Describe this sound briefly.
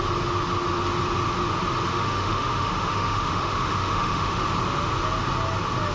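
Steady rush of air around the cockpit and canopy of a DG-303 sailplane in gliding flight, with a low rumble underneath.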